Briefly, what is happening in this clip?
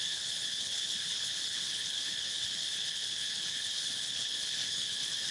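Dense insect chorus: a steady, high-pitched drone with a weaker, lower band beneath it, holding without a break.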